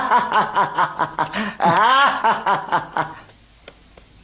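A man laughing in a rapid string of ha-ha-ha pulses, about five a second, breaking into a rising, squealing whoop about two seconds in before the laughter stops about three and a half seconds in.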